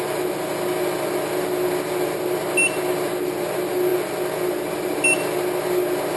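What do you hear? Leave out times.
Steady electrical hum with a constant tone from the amplifier test rig, an Audiopipe APSM2000 mini amplifier driving a 40 Hz test tone into a 0.2-ohm dummy load.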